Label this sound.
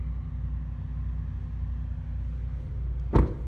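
car door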